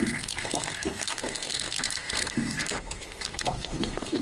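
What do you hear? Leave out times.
Water splashing and dripping in irregular small splashes as a hooked fish is played and brought in at the water's edge.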